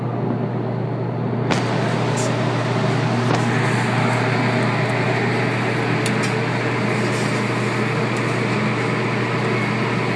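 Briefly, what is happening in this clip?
Pizzeria kitchen background: a steady low hum with a handful of sharp knocks and clatters scattered through, as a pizza is slid on a wooden peel into a wood-fired oven and bakes.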